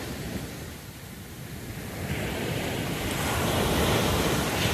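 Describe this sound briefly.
Sea surf breaking and washing up a sandy beach.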